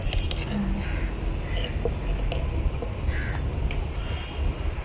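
Steel spoon clicking and scraping against a glass pickle jar at the start, then a crow cawing faintly twice over a steady low background rumble.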